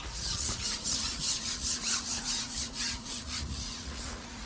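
Carbon fishing pole being shipped back by hand, its sections rubbing and rasping in a quick run of short strokes, with wind buffeting the microphone.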